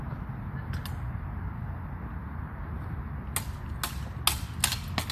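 Backsword blades clashing in a quick exchange: a flurry of six or seven sharp clacks a little past halfway, after two fainter clicks about half a second in. A steady low rumble runs underneath.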